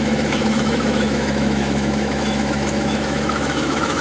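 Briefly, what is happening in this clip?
Kubota DC-105X rice combine harvester's diesel engine running steadily under load while it cuts and threshes standing rice.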